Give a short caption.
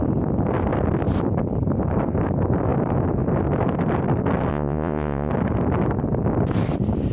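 Wind buffeting the phone's microphone: a loud, steady rushing that starts suddenly and holds throughout.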